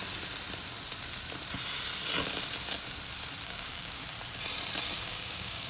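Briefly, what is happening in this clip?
Coconut-marinated beef sizzling on grill grates: a steady hiss with a few sharp pops and crackles scattered through it.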